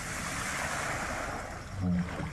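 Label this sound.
car tyres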